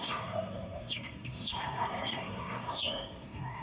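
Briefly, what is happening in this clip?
Birds chirping: many quick, high chirps that fall steeply in pitch.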